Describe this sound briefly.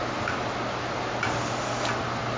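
AnaJet direct-to-garment printer with a steady low hum, and irregular sharp clicks and ticks from its mechanism.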